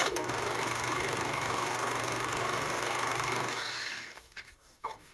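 A steady, rapid mechanical buzz with a low hum, starting with a couple of clicks and fading out about four seconds in.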